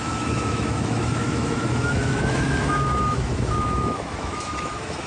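Large Caterpillar mining wheel loader's diesel engine running under load. From about three seconds in, its reversing alarm sounds a steady series of beeps, a little more than one a second.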